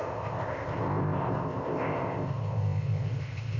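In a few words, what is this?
rotisserie motor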